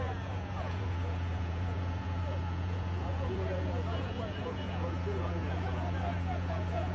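Diesel engine of a DAF crane truck running steadily as a low drone while the crane lifts a car. Many voices of an onlooking crowd chatter over it.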